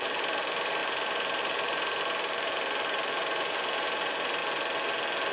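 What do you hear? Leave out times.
Steady hiss with a faint constant hum and no distinct events: the noise floor of an old film's soundtrack.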